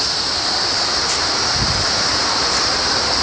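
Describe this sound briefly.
Steady high-pitched insect chorus, crickets or cicadas chirring without pause, with irregular low rumbles of wind on the microphone.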